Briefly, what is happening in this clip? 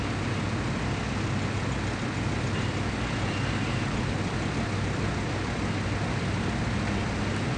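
Steady road-traffic noise.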